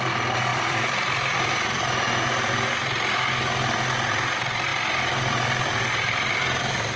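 Cordless drill running steadily under load, boring a cup-hinge recess into a wooden kitchen cabinet door with a hinge-boring bit.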